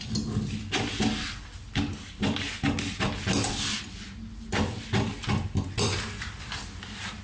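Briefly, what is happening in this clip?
Large tailor's shears cutting through paper pattern pieces: an irregular run of sharp snips, mixed with the rustle of the stiff paper as it is moved and cut.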